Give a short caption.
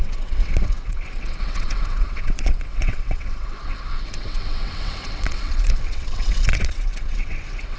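Mountain bike riding fast down a dirt trail, heard from a bike-mounted camera: a heavy wind rumble on the microphone with tyre noise and frequent rattles and knocks from the bike over bumps.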